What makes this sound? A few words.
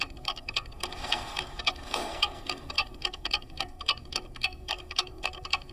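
ticking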